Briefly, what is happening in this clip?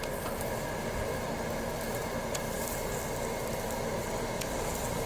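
Pork shoulder sizzling steadily on a ridged grill pan over charcoal.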